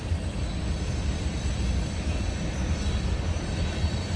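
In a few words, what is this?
freight train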